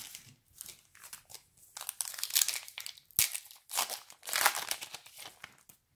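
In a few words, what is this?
card pack wrapper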